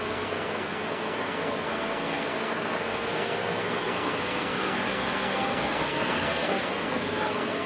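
Cabin noise aboard a Scania K230UB city bus under way: the diesel engine running steadily under the road and tyre noise, its pitch shifting briefly about six and a half seconds in.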